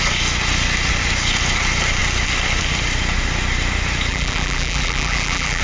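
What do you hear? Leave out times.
Beef steaks sizzling steadily in a ridged cast iron grill pan, with chopped green peppers and onions cooking on top.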